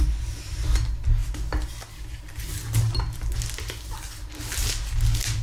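Kitchen knife slitting and scraping the plastic shrink-wrap on a cardboard box, with irregular crackling of the film as it is pulled back, over a low rumble of handling on the box.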